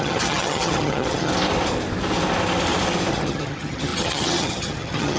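Steady low rumble and rattle inside a Ngong Ping 360 gondola cabin riding its cable in strong wind, with several brief hissing swells of wind buffeting the cabin.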